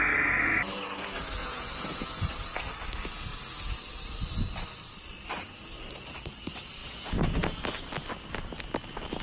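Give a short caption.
Small toy quadcopter's propellers whirring at full throttle as it lifts off and climbs away, the whir slowly fading as it gains height.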